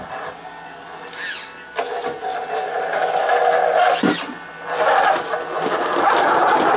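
Small electric motors whining: the Actuonix L16-R miniature linear actuator lowers the toy dump truck's bed, steadily from about two seconds in, with a sharp click near the middle. From a little later the truck's electric drive motor and gears whir as it drives off.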